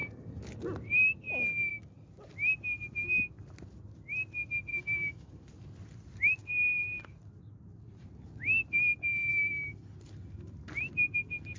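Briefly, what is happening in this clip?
A man whistling through pursed lips to call dogs.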